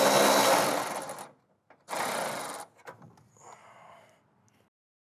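Cordless electric ratchet running, backing out a bolt: one burst of about a second and a half, then a shorter one of under a second, followed by a fainter short sound.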